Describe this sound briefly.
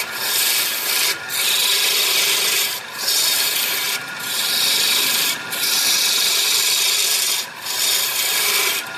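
Wood-turning tool cutting into a wooden blank spinning on a lathe: a rough scraping hiss as shavings peel off, broken by brief gaps when the tool lifts.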